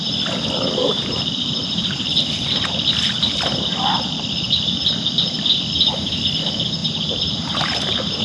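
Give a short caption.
Steady, high-pitched, fast-pulsing chorus of night insects such as crickets, with faint scattered lower sounds beneath it.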